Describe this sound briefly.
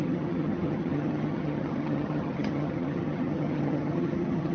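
Steady drone of a ship's diesel engine running at constant speed: an even hum of several held tones over a fast low throb.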